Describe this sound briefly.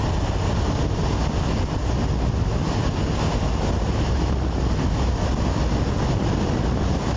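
Kawasaki ZZR1400 inline-four sport motorcycle ridden at a steady speed, its engine buried under a constant loud rush of wind and road noise on the microphone. A thin high whistle wavers on top.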